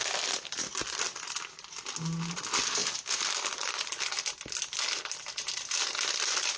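Clear plastic packaging crinkling and crackling as it is handled and turned over, steady and irregular.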